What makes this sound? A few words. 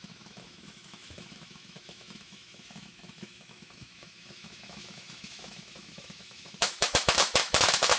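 firework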